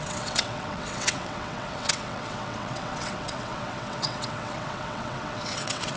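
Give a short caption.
A whittling knife cuts shavings from a small wooden carving, making short, sharp snicking cuts at irregular intervals.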